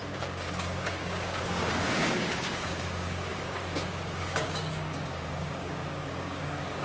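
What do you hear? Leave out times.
Tracked excavator's diesel engine running steadily during building demolition.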